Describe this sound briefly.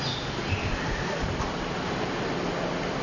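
Steady low rumble and drone of idling bus engines at a bus station.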